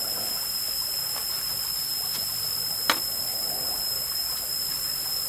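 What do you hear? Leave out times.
Steady high-pitched insect drone.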